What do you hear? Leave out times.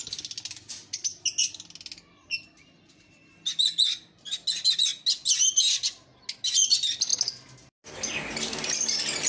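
A colony of caged lovebirds chirping.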